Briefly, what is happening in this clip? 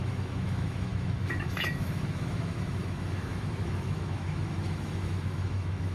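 Steady low background rumble, with a few sharp clinks of crockery and a cleaver.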